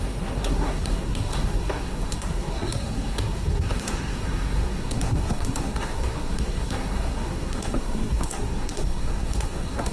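Computer keyboard and mouse clicks, scattered and irregular, over a steady low electrical hum.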